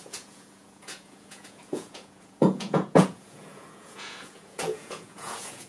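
Handling noises from a heavy gyro housing and its parts on a workbench: soft brushing and scraping, with three sharp knocks close together about two and a half seconds in. Near the end comes a short scrape as the unit is set down on the bench.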